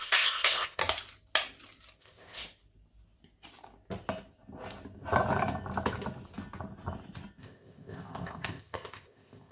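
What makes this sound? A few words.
kitchenware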